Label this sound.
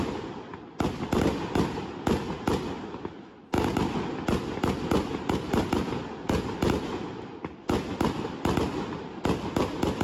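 fireworks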